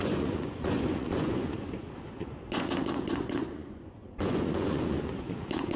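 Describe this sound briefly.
A 100-shot firework cake firing in rapid volleys.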